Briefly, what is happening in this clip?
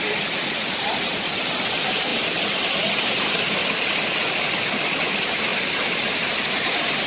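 Small waterfall cascading over layered rock ledges, making a steady rushing hiss.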